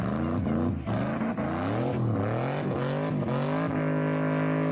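Hellcat 6.2-litre Hemi V8 swapped into a Mazda MX-5 Miata revving hard. The engine note climbs and drops back about four times, then holds at steady high revs near the end.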